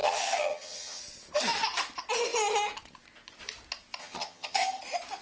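Baby laughing hard in repeated bursts, two long loud ones early on and fainter ones after.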